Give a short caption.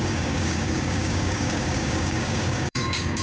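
Lobster tails sizzling on a hot teppanyaki griddle, a steady hiss over a low rumble.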